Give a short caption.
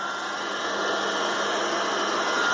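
Master EcoHeat electric heat gun switched on with a click, its fan spinning up to a steady whine over a loud rush of hot air as it shrinks heat-shrink tubing over spliced cord wires.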